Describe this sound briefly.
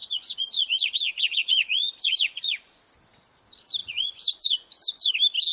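Male house finch singing.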